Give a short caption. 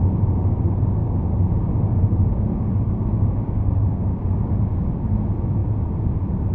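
Inside the cabin of a Fiat Toro 2.0 turbodiesel pickup cruising at about 100 km/h.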